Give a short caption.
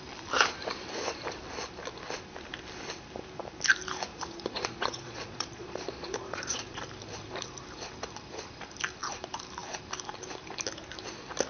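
Close-miked crunchy chewing and biting of crisp food.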